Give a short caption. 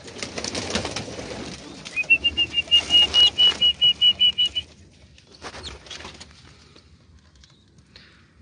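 Pigeons cooing in a loft, with a few knocks from handling.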